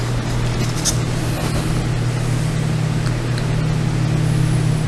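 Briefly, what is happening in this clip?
A steady low hum of a running fan or appliance, with a few faint soft rustles and clicks from fingers pressing polymer clay around a wooden skewer.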